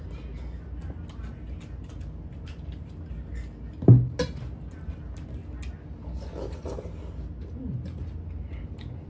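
Eating sounds: hands mixing and scooping rice on steel plates, with soft scrapes, small clicks and chewing. One short, loud, low thud about three and a half seconds in.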